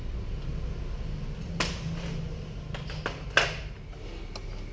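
Plastic parts of a toy RC tank clicking and knocking together as they are handled, with two sharper knocks about two seconds and three and a half seconds in and a few lighter ticks, over a steady low hum.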